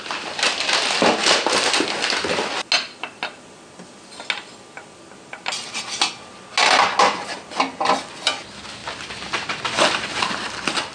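Handling sounds in bursts: rustling and clicks, then stainless steel cookie cutters clattering and clinking together on a wooden table about six and a half seconds in, the loudest part, with more rustling near the end.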